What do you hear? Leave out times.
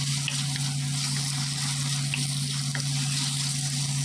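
Onion and tomato sizzling steadily in hot oil in a wok while being stirred, with a few light scrapes of the utensil.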